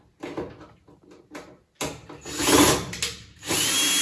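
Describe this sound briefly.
Ryobi cordless drill/driver backing out Phillips screws from a washer's top panel. Small clicks come first as the bit is set.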